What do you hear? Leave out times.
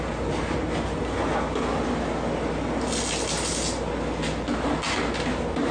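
Plastic squeegee pushed in small strokes over vinyl wrap film on a refrigerator door, with irregular scrapes and rustles of the vinyl as it presses out air bubbles.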